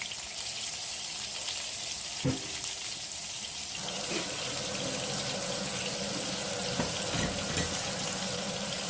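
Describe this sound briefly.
Meatballs sizzling in oil in a frying pan.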